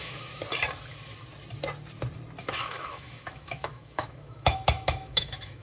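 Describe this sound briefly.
Rice and lentils poured into hot oil and tomato masala in an aluminium pressure cooker, setting off a loud sizzle that slowly dies down.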